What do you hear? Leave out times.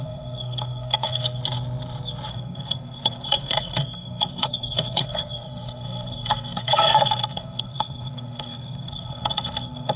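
Great tit's claws and beak scratching and tapping on the bare wooden floor of a nest box: scattered sharp clicks and short scrapes, bunched into several flurries, over a steady low electrical hum.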